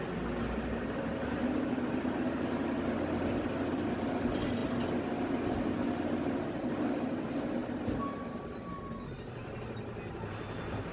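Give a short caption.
Engine and road noise of a state-transport bus heard from inside the driver's cab while it drives along a highway.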